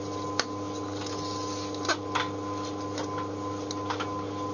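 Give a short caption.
White Knight C38AW compact reversing tumble dryer running on its cool-down: a steady motor hum with frequent light clicks from the laundry tumbling in the drum.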